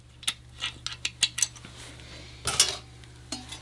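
Light metallic clicks and clinks of dog-bone link bars being set onto pairs of roller lifters in an engine block, with a louder metal clatter a little under three seconds in. A low steady hum runs underneath.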